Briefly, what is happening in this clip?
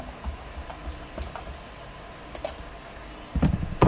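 Computer keyboard keystrokes and mouse clicks: a few sparse clicks.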